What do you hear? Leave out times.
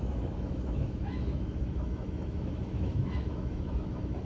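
Aizu Railway AIZU Mount Express diesel railcar running, heard inside the cabin: a steady low engine drone and wheel-on-rail rumble, with a few faint clicks from the track.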